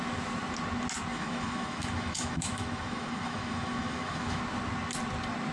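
Small plastic Lego bricks clicking and tapping as they are handled and pressed together: several short sharp clicks, bunched around two and a half seconds in, over a steady background hum.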